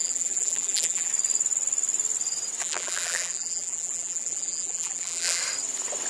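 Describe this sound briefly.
Insects, crickets among them, trilling steadily at a high pitch.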